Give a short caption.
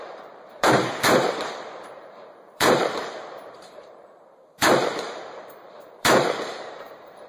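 Colt 901 rifle in 7.62 mm fired semi-automatically.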